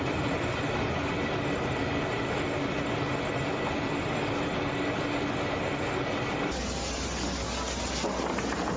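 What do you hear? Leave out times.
Steady machinery hum with a faint high chirp repeating under it.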